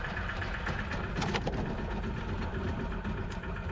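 Small fishing boat's engine idling steadily with an even low throb, and one brief knock about one and a half seconds in.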